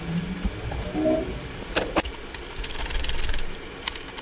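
A few light metallic clicks, then a dense scraping rasp from about three seconds in as a precision screwdriver drives a small screw into the vape mod's metal top plate.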